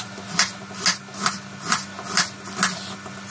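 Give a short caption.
Knife slicing a carrot into rounds on a plastic cutting board.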